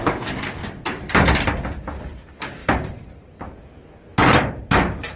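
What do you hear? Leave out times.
Hooked crowbar prying and knocking at a nailed-on corrugated sheet, making irregular bangs and rattles of the sheet in clusters, with a couple of short pauses.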